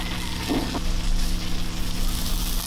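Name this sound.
pouring liquid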